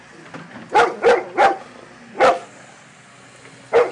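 A golden retriever barking at an excavator: a quick run of three barks about a second in, a single bark a moment later, and two more near the end. The excavator's engine runs steadily underneath.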